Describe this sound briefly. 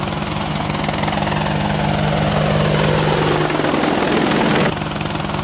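Quadcopter drone's propellers whirring in a steady hum.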